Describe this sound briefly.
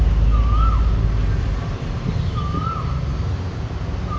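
A bird calling.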